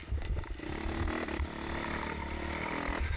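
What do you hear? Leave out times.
Dirt bike engine being ridden hard through woods, its note rising and falling as the throttle opens and closes.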